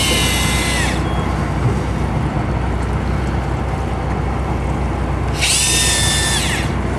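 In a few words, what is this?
electric reel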